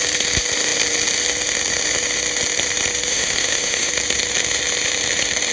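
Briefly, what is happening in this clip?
MIG/MAG welding arc laying a bead on steel channel: a steady crackling hiss.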